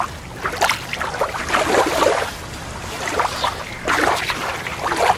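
A small plastic hand net swishing and splashing through shallow water in several sweeps.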